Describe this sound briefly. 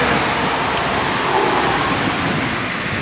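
Class 661 (EMD G16) diesel-electric locomotive running in the distance as it pulls slowly away with a passenger train.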